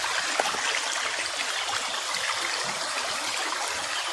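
Running water trickling steadily, an even flowing sound with no break.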